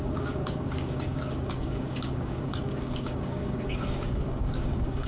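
Close-up eating sounds of chewing and mouth smacks, heard as a scatter of small, irregular wet clicks over a faint steady hum.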